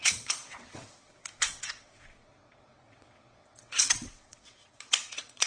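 The slide of an unloaded Gen 3 Glock 22C is worked by hand to check the chamber. It makes a series of sharp metallic clicks and clacks that come in several short clusters.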